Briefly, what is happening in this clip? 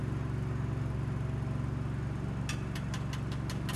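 The engine of an engine-driven welder-generator running steadily, with a few sharp metallic clicks and knocks.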